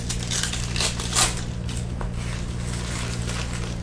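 Foil wrapper of a 2020 Bowman baseball card pack crinkling and tearing as it is pulled open by hand: a run of rustles, loudest about one and a half seconds in, then dying down.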